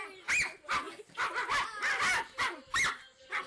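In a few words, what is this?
dog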